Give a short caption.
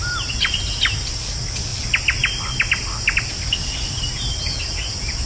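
Early-morning birds chirping and calling in short, scattered notes over a steady high drone of insects.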